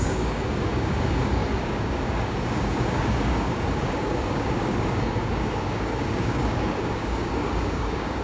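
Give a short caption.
Metro-Cammell electric multiple-unit subway train pulling away from the platform. Its motors whine steadily upward in pitch as it gathers speed over the rumble of wheels and cars.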